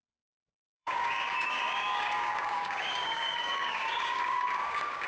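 Dead silence, then about a second in, audience applause breaks in abruptly and keeps going, with high-pitched whoops and cheers over the clapping.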